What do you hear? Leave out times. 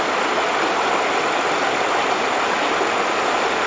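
Shallow river water running over stones in a steady rush.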